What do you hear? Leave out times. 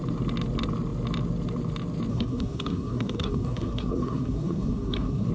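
Fiat Panda Cross driving on a snowy road, heard from inside the cabin.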